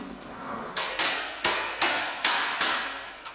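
Hand hammering of a sheet-metal car body panel over a shaping stake: about six sharp metallic blows, roughly two a second, each ringing briefly.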